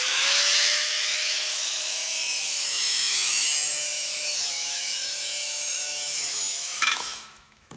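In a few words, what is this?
angle grinder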